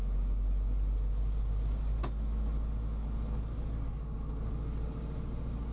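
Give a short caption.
A vehicle's engine and road noise heard from inside the cab while driving: a steady low rumble with a faint engine drone whose pitch slowly rises and falls.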